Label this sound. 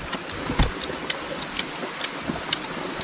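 clicks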